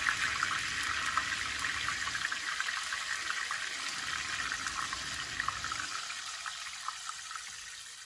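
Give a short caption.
Curry leaves sizzling and crackling in hot oil in a small frying pan, fried in the oil's leftover heat with the flame turned off.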